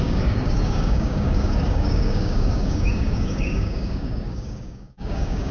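Outdoor ambience: a steady low rumble with a few faint high chirps. It drops out for a moment about five seconds in, then resumes.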